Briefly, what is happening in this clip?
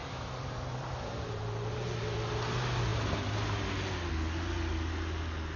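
Vehicle engines running on a dirt road.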